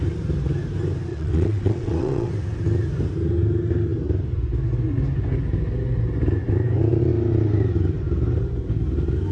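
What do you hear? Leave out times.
CFMoto 400NK motorcycle engine running while it is ridden over a rough dirt road, mixed with steady wind noise.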